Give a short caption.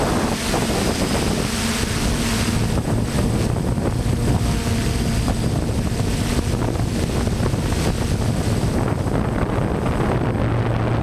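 DJI F550 hexacopter's electric motors and propellers running steadily in flight, heard from the camera on the craft, with wind buffeting the microphone. The motor tone shifts in pitch a few times as the craft manoeuvres.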